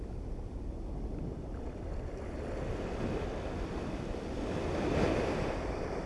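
Ocean surf washing up the beach in the shallow wash, with wind rumbling on the microphone. A wave breaks and rushes in more loudly about four and a half seconds in.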